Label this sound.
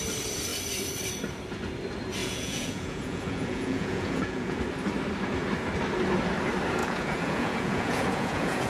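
train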